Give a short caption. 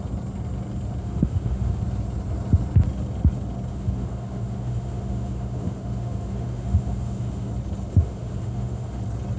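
A steady low hum with scattered sharp knocks and taps.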